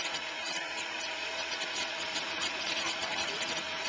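Motorboat engine running steadily with a constant whining hum, over a steady rushing hiss.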